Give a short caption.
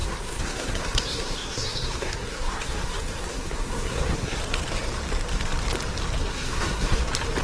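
Bicycle tyres rolling over a gravel towpath: a steady crackle of many small clicks, with wind rumbling on the microphone.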